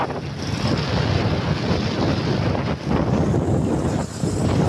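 Wind buffeting the microphone of a camera held on a moving motorcycle, with the motorcycle's running engine and road noise underneath. The rush eases briefly twice, around the middle and just past four seconds.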